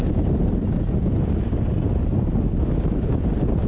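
Wind buffeting the microphone of a camera on a moving motorcycle: a loud, steady, low rumble.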